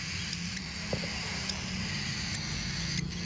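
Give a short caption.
Steady low mechanical hum with an even hiss above it and a few faint clicks.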